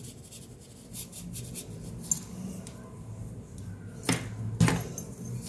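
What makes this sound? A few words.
pen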